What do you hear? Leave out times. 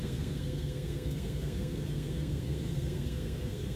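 Steady in-flight cabin noise of an Airbus A321neo during descent, heard from a window seat near the rear. It is a loud, even low rumble of engines and airflow with a steady hum running through it.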